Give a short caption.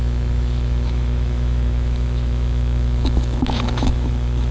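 A steady low electrical hum.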